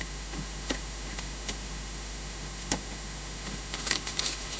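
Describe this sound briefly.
Metal lock picks clicking faintly in a keyhole, a few separate clicks.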